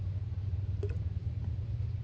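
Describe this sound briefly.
Steady low rumble.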